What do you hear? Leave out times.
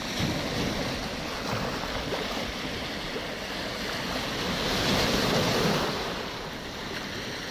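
Black Sea waves breaking and washing over a pebble and stone shore.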